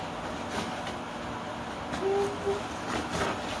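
Paper and a cardboard box being handled: a few soft rustles and taps as a taped sheet of paper is pressed onto the side of the box. A brief faint tone sounds about halfway through.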